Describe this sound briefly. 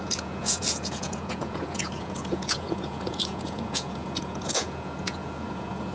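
Eating cooked blue crab by hand: scattered crackles and clicks of the shell being broken and picked apart, with chewing and mouth sounds.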